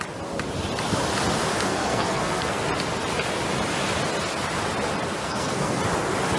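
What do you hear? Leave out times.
Small sea waves breaking and washing up a sandy beach.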